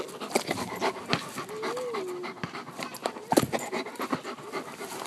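German Shepherd panting close to the microphone, with scattered sharp clicks and scuffs throughout.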